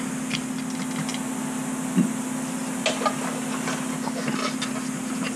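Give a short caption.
Scattered small plastic clicks and taps as a 3D-printed body shell is handled and fitted onto a miniature RC crawler chassis.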